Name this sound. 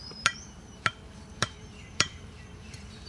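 stake driving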